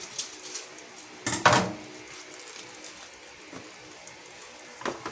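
Butter frying faintly with light ticking under the glass lid of a covered pot of popcorn kernels heating on the stove, before the popping starts. A loud knock with a short ring comes about one and a half seconds in, and a softer one near the end.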